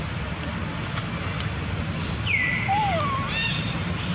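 A bird calling once: a clear whistle that drops and then holds, followed about a second later by a short, buzzy note. A steady low rumble runs underneath.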